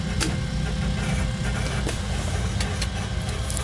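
Simulated engine sound of a Caravelle III's just-started left engine, a Rolls-Royce Avon turbojet, running steadily at ground idle as a low rumble, with a few sharp clicks scattered through it.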